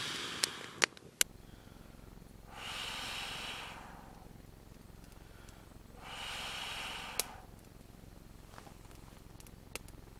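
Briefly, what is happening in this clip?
Small wood campfire crackling, with scattered sharp pops.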